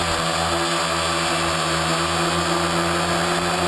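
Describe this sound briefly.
Quadcopter's electric motors and propellers running steadily as a loud buzzing whine made of several pitches together. The pitch wavers slightly a few times as the throttle shifts.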